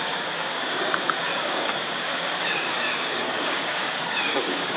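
Outdoor forest ambience: a steady hiss with a high, rising call repeating about once a second, twice louder a couple of seconds in, and a few short falling chirps.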